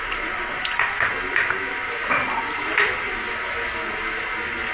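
Fragrance oil trickled from a small bottle into a saucepan of melted soap base: about four small, sharp drip-like clicks over a steady background hiss.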